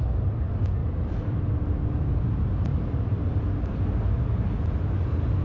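Calgary Transit CTrain light-rail train running past a station platform: a steady low rumble with a faint hum, a few light clicks, and a faint high whine near the end.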